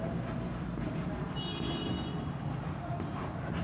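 Chalk writing on a chalkboard: faint scratching and light tapping as a word is written out.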